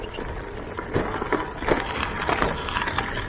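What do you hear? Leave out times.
Romet Boreas 1 bicycle being ridden over a rough unpaved track.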